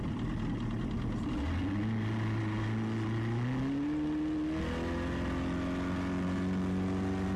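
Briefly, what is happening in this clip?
Boat's outboard motor towing two tubes.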